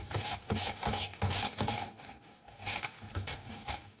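A raw peeled potato pushed back and forth across a plastic mandoline chip slicer's steel blade, each stroke a short rasping cut as a slice comes off. The strokes are quick, about three a second, for the first two seconds, then fewer and further apart.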